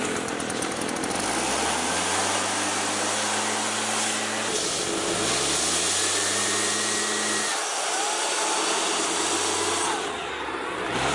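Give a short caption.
Gasoline leaf blower engine running and blasting air into open desktop computer cases.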